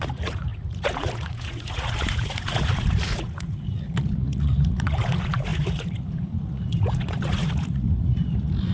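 A hooked seatrout splashing and thrashing at the water's surface on the line, in two spells of splashing, the first starting about a second in and the second near the end, over a steady low rumble.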